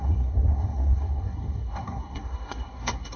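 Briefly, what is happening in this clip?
Low, steady rumble of a car's road and engine noise heard inside the cabin while driving.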